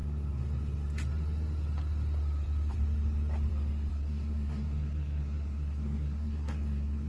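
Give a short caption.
Honda CRF250L's single-cylinder four-stroke engine idling steadily through a Yoshimura aftermarket muffler, with a few faint clicks.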